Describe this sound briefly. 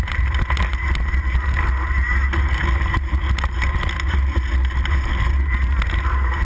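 Steady, heavy low wind noise on the microphone of a handlebar-mounted camera as a mountain bike rides fast down a dirt trail, mixed with the constant rattle and crunch of tyres and frame over the rough ground.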